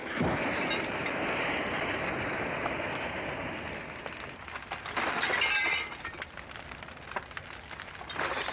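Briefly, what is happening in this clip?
A pile of old scrap televisions going up in flames.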